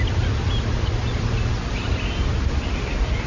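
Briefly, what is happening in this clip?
Outdoor ambience of faint, scattered short bird chirps over a low steady rumble.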